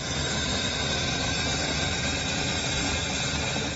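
A steady hiss with a faint low hum beneath it, fading in over the first second and fading out near the end.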